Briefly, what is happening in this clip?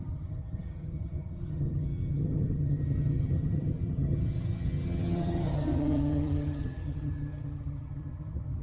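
Electric motor and propeller of an E-flite Carbon-Z Cub SS radio-controlled plane in flight.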